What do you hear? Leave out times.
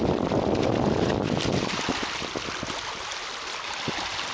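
Small waves lapping and splashing against the rocky shore of a lake, steady throughout.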